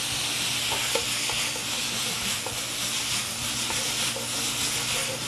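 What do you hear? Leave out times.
Sliced fish cakes and vegetables stir-frying in a frying pan over a gas flame: steady sizzling, with a wooden spatula scraping and turning the food.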